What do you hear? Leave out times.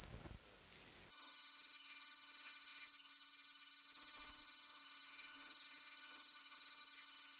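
Public-address feedback.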